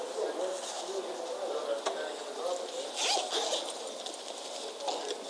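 Recording played back through a small handheld Sony voice recorder's speaker: indistinct background voices and light clatter, with a brief rustling noise about two and a half seconds in.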